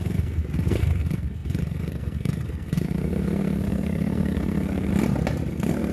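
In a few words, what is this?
motorcycle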